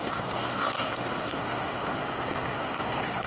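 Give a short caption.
Small, crisp crackles and clicks of a Baby Mum Mums rice rusk being broken apart and bitten by a baby, scattered through.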